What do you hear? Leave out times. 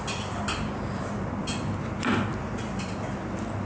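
Knife cutting a tomato on a wooden chopping board: a few scattered soft knocks and scrapes.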